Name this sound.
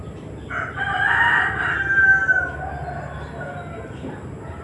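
animal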